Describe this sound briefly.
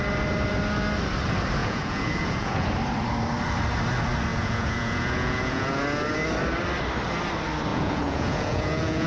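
Rotax Max Evo 125cc two-stroke kart engine at racing speed.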